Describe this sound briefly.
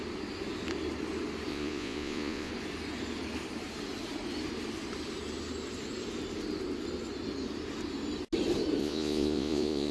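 Steady din of many pigeons cooing together, blending into a continuous low drone.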